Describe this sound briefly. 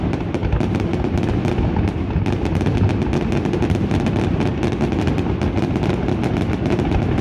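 Grucci aerial fireworks in a finale barrage: shells bursting one on top of another in a continuous, dense run of bangs and crackle.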